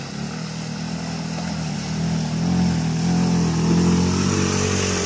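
Fin Komodo KD250X off-road buggy's 250 cc four-stroke engine running steadily under load as the buggy, laden with oil palm fruit bunches, drives through mud. It grows louder to about four seconds in, then eases slightly.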